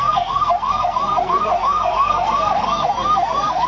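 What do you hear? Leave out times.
Police escort vehicle's siren in a fast yelp.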